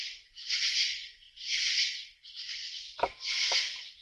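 Night insects calling in a steady rhythm of rasping pulses, about one a second. Two light clicks a little past two and a half seconds in.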